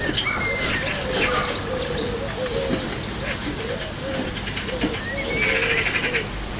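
Eurasian magpie giving a brief harsh rattling chatter about five and a half seconds in, over birdsong: low cooing notes repeating steadily and higher chirps.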